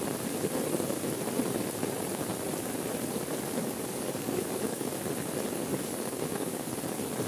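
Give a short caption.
Steady rain falling on a car window, heard from inside the car.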